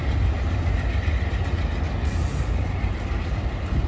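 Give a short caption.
Amtrak passenger train's stainless-steel coaches rolling past close by.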